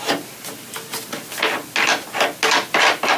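A hand unscrewing a large rubberized clamping knob on a telescope's truss ring, making a quick, irregular series of small clicks and rubbing sounds. They are sparse at first and come thicker and louder in the second half.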